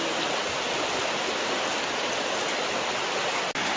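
Steady rushing noise with no distinct strokes or taps, briefly dropping out near the end.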